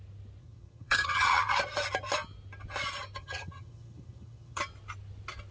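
Camping gear being handled: hard objects clinking and rattling in a busy flurry about a second in, a shorter one a second later, then a few single clicks.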